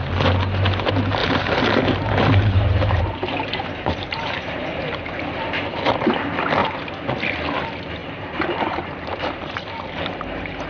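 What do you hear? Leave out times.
Water poured from a plastic cup splashing and sloshing onto freshly potted soil in a plastic polybag, with hands working the wet soil.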